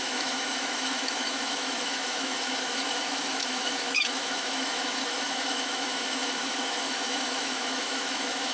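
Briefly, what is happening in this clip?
A steady hum made of several fixed tones.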